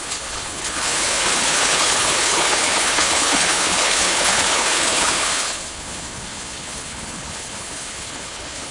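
Creek water rushing over a small cascade, a steady hiss that grows louder about a second in and fades after about six seconds.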